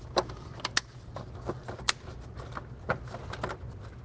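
Irregular sharp plastic clicks and taps as a plastic cowl panel is pressed against its rubber seal and clipped into place, over a low steady background hum.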